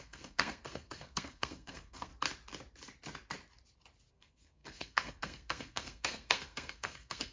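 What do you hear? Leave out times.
A tarot deck being shuffled by hand: long runs of rapid card clicks and flicks.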